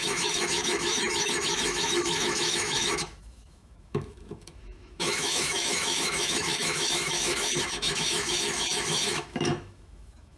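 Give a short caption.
Steel bevel of a skew chisel rubbed in small circles on a wet metal card file, a steady rapid scraping that honing produces as it works the burr back and forth along the edge. The scraping comes in long stretches broken by short pauses, each with a sharp click as the tool is lifted or set back down.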